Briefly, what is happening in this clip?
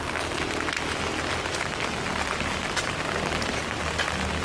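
Steady rain, with single drops ticking sharply on an umbrella held overhead.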